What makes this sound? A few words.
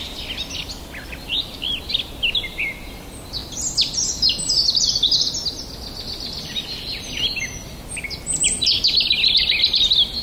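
birds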